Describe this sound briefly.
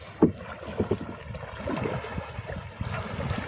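Water sloshing and splashing around a person wading into a river, in irregular surges.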